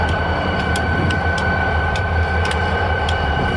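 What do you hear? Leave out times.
Freight train rolling past: a steady low diesel rumble with a steady high whine over it, and many sharp clicks of wheels over rail joints.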